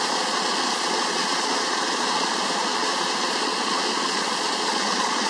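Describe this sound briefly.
Waterfall spilling in thin streams down a steep rock face and splashing onto boulders below: a steady rush of falling water with no low rumble.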